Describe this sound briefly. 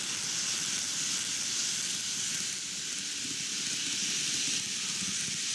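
Kintetsu 80000 series Hinotori N-gauge model train running on curved superelevated plastic track.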